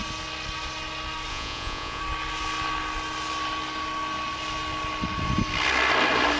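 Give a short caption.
Protos Max V2 electric RC helicopter flying.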